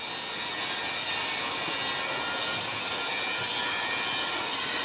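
Small single-phase electric wire-rope hoist (mini monkey hoist) running under its pendant switch, its motor and gearbox giving a steady, even whir.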